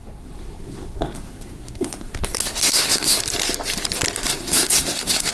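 Snack-bar wrapper crinkling and crackling as it is handled, quiet at first with a few clicks, then dense crinkling through the second half.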